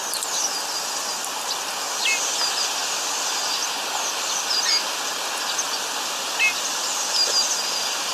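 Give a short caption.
Small birds chirping faintly: many short, high chirps repeating over a steady hiss of background noise, with a few sharp clicks.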